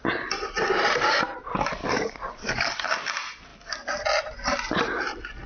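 A soft rubber mould being pulled and peeled off a moulded block by hand: continuous irregular rubbing, squeaking and crackling with many sharp clicks. The mould is sticking and hard to get off.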